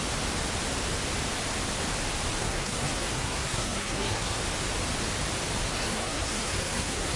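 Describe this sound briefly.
Loud, steady hiss of static noise, spread evenly from low to high pitch, with no speech or other sounds over it.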